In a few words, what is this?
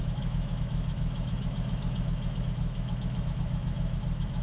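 car engine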